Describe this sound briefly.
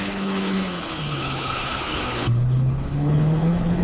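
Turbocharged Honda Civic's B-series four-cylinder engine accelerating hard through the gears, its pitch climbing and dropping back several times.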